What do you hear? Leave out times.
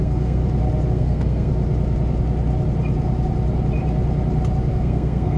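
A semi truck's diesel engine and road noise heard from inside the cab at highway cruising speed: a steady low drone with a constant hum and hiss over it.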